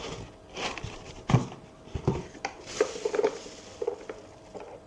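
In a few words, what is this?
packaging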